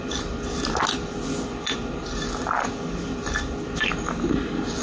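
Metal spoon stirring chunky glitter in a glass bowl: a few faint gritty scrapes and light clinks against the glass, about one a second.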